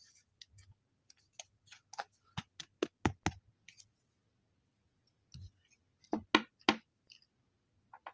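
A trading card being handled into a clear plastic sleeve and rigid plastic hard case: a string of faint, sharp plastic clicks and taps, densest for a couple of seconds just after the start, with another short cluster about six and a half seconds in.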